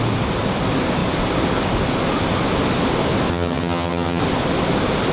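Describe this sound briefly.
Loud, steady rush of a river's current.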